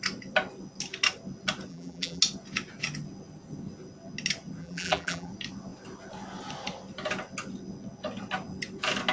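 Irregular light clicks and taps of metal parts being handled and fitted by hand on a diaphragm suction pump's head, with a few brief scraping rustles.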